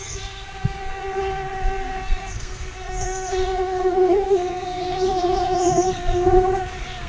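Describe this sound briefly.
Mosquito whine: a steady buzz that wavers slightly in pitch.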